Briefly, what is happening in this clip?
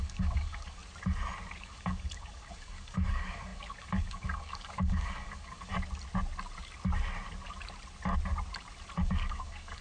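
Kayak being paddled on calm water.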